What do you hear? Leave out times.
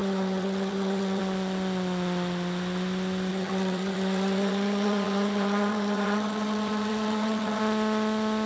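A radio-controlled model warbird's motor and propeller, heard from a camera mounted on the plane, drone at a steady pitch.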